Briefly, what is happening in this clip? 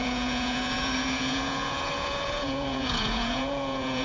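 Onboard sound of a Formula Gloria single-seater's 1000 cc Yamaha motorcycle engine running hard around the circuit. The engine note climbs and falls with throttle and gear changes.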